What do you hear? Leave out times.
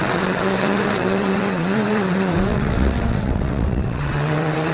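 XK X380 quadcopter's motors and propellers buzzing steadily in flight, as heard from the drone's own camera; the pitch wavers and shifts as the throttle changes. At times a low rumble of wind buffets the microphone.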